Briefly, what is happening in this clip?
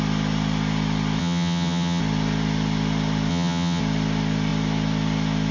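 Kobalt 3-gallon pancake air compressor's motor running steadily while an air impact wrench hammers at a car's lug nuts in two bursts.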